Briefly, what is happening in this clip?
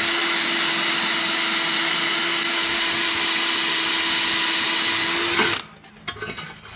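Cordless drill spinning a nylon abrasive wheel against a rusty motorcycle exhaust heat shield, scrubbing off loose rust. The drill runs with a steady whine in long stretches.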